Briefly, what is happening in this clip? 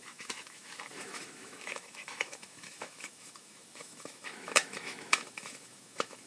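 Paper being folded and creased by hand for origami: irregular crinkling with many sharp little crackles as the sheet is bent and pressed.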